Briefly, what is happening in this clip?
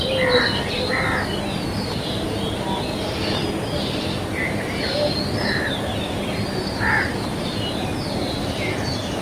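A chorus of wild birds chirping and calling, with many short calls overlapping throughout over a steady background hiss.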